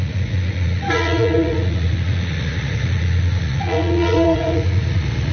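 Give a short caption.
Freight train led by two KiwiRail DFB-class diesel-electric locomotives approaching and passing, with the engine drone growing louder.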